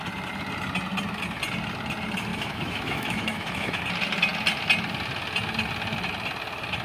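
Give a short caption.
Massey Ferguson tractor's diesel engine running steadily under load while it drags a home-made manure-spreading implement through dry soil, with scattered knocks.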